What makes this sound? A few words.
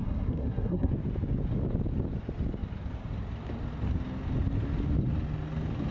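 diesel engine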